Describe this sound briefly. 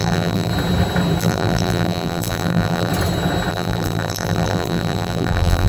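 Vevor MX 400 mini lathe running steadily while a drill bit fed from the tailstock bores a hole in the spinning workpiece, with a faint steady motor whine and scattered irregular ticks.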